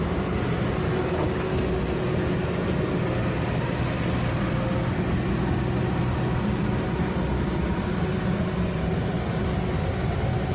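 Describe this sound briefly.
John Deere 260 skid steer's diesel engine running steadily as the loader is driven around.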